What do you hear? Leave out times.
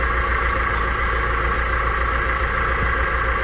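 Farm tractor engine idling steadily, a low even hum.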